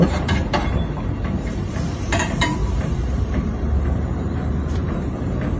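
A metal spoon stirring semolina porridge in an enamel saucepan, with a few light clicks of the spoon against the pot over a low steady hum.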